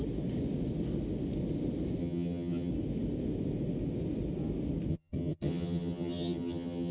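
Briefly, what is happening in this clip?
Steady, loud jet airliner cabin noise in flight: the rumble of the engines and airflow.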